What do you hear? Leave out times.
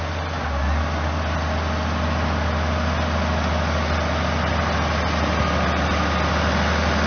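Heavy diesel engine of a crawler bulldozer running at a steady low speed.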